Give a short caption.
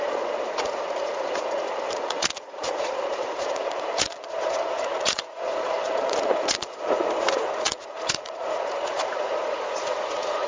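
Manual Arrow staple gun driving staples through vinyl into a plywood seat base: about a dozen sharp snaps at irregular intervals, over a steady hum.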